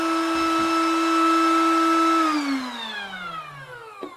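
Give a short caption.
Wood trimmer (compact router) mounted under a trimmer table switched on, whining as it spins up to speed.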